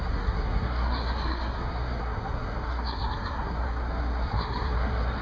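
A small bird calling three times, each call a quick run of four or five high, falling chirps, over a steady low background rumble.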